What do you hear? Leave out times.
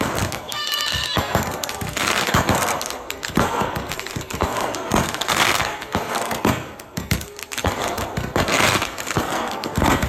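Aerial fireworks going off: a fast, irregular run of sharp bangs and crackling.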